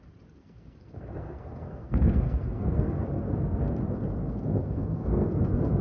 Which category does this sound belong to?
Sound effects > Natural elements and explosions